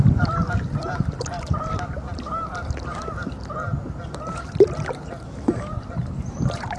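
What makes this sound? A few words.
geese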